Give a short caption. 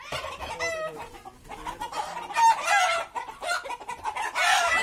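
A flock of caged Kadaknath chickens clucking, with roosters crowing among them.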